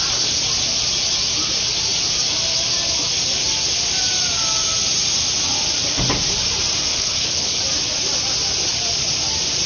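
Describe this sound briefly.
Steady high-pitched insect chorus.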